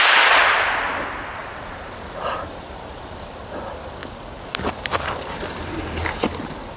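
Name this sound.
gunshot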